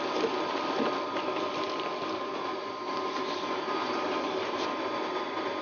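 Homemade dust collector's blower motor running steadily: an even hum with a whine over a rush of air through the hose, with a few faint ticks.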